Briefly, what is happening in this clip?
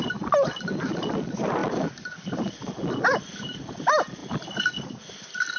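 Hunting dog worrying a shot wild boar, giving several short high yelps that fall in pitch, with rough growling between them.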